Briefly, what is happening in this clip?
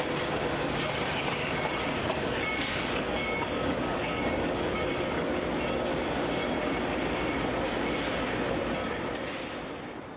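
A narrow-gauge train rumbling past with wheel clatter while the locomotive sounds a chime whistle.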